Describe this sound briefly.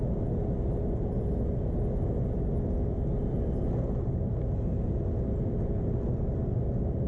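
Inside a Scania K310UB bus cruising at motorway speed: a steady rumble from its 8.9-litre five-cylinder Scania DC9 diesel and the road.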